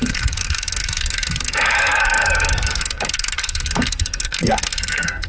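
Conventional fishing reel being cranked to bring in line, a dense run of fine clicks over a low steady rumble, with a short rush of noise about two seconds in.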